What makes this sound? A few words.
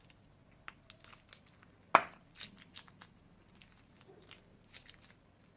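scissors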